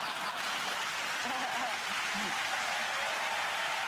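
Studio audience applauding and laughing, a steady dense clatter of hands with a few voices mixed in.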